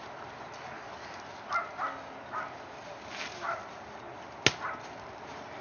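A stick striking a hanging piñata once, a single sharp crack a little over a second before the end. A few faint short calls, a dog's or children's, come earlier.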